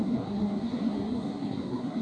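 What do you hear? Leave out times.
London Underground S8 Stock train running on the track beside the platform. Its traction motors whine down in pitch as it slows, with high wheel squeal and clicks near the stop. After a break the motor whine climbs in pitch as a train gathers speed.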